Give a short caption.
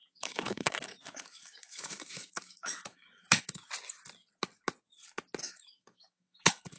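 Irregular sharp knocks and cracks with stretches of rustling and tearing, from a green coconut being struck and its husk torn open by hand.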